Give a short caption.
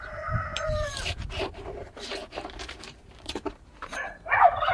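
Chickens.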